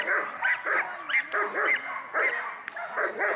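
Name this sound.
dog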